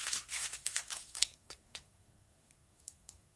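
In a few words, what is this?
plastic bag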